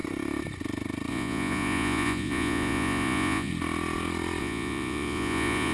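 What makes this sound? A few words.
dirt bike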